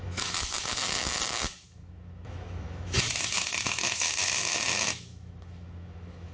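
MIG welder laying two short weld beads on steel plate, each a crackling sizzle lasting about one and a half to two seconds, the second starting about three seconds in. A steady low hum runs underneath.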